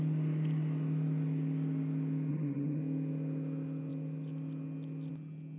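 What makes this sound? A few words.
engine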